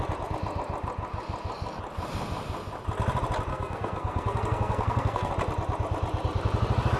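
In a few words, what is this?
motorcycle engine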